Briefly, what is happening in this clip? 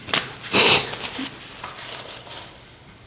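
A small sharp click.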